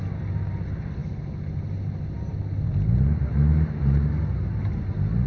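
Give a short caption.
A 4x4 off-road SUV's engine revving as it accelerates away.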